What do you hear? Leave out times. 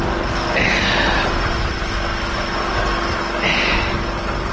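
A steady engine drone with a constant hum.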